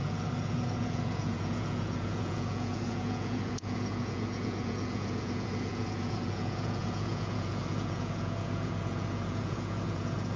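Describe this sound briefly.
Engine of a road-building machine running steadily, heard close up from the operator's seat: a constant low drone that does not rise or fall.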